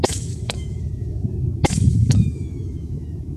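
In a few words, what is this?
air rifle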